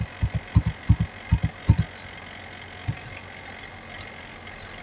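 Computer keyboard typing: a quick run of about a dozen soft keystroke thuds over the first two seconds, then one more keystroke about a second later.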